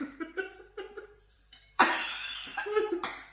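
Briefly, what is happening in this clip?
Laughter and strained, breathy voice sounds from people whose lips are held open by mouth guards.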